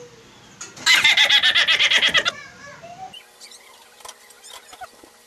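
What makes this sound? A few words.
animal call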